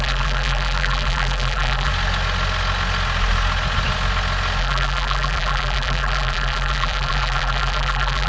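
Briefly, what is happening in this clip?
John Deere 3650 tractor's diesel engine running steadily while it powers a hydraulic timber crane loading logs.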